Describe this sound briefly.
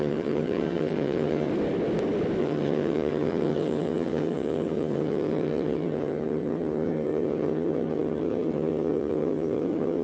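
Gas forge burner running at full flame, a loud steady rushing roar of gas burning inside the lit forge.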